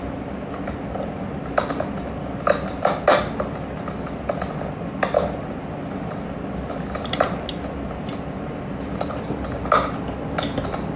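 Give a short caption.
Irregular small clicks and taps as a 1/64-scale diecast FDNY Ford sedan is turned over in nitrile-gloved hands, with the odd louder click among them.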